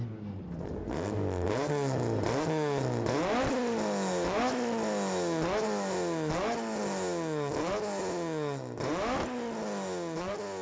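Ford Mk2 Escort van's swapped-in ST170 four-cylinder on throttle bodies, revved hard in repeated blips about once a second. Each rev climbs quickly and falls away before the next, about ten in all.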